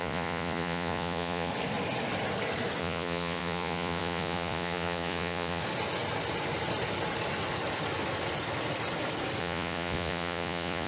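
Geothermal steam vent (fumarole) hissing steadily, a constant even rushing noise that starts just after a momentary dropout near the start.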